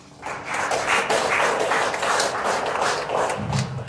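A congregation applauding, many hands clapping together. The clapping starts about half a second in and stops sharply at the end.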